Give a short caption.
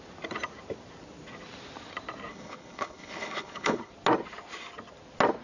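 The back of a hatchet head hammering nails through wooden roof shakes into a log rafter.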